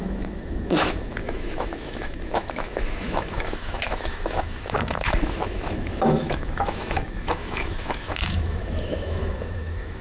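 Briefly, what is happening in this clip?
Close-miked eating of mutton curry and puri: wet chewing, biting and smacking.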